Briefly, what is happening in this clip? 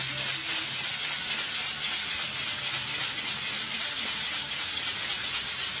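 Sand and water shaken inside a plastic radiator reservoir tank, a continuous gritty hiss as the sand scours the algae off the tank's inner walls.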